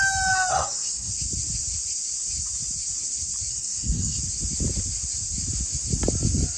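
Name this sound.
rooster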